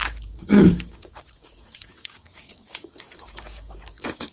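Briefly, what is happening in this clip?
Close-up chewing of a smoked pork, bamboo shoot and rice meal.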